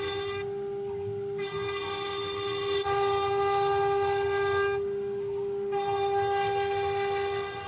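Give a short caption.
UG-6090 small CNC engraving router's spindle running with a steady high whine while its bit carves a design into a board.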